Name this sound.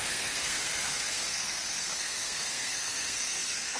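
steam engine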